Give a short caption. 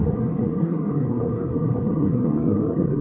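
Steady cabin noise of a passenger aircraft in flight, heard from inside the cabin: a constant loud rumble with a steady hum.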